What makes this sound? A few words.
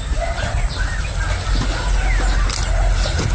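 rooster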